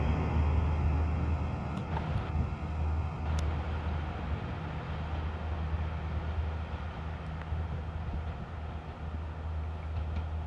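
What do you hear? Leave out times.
Three-car Kanto Railway KiHa 310 diesel railcar train passing close by.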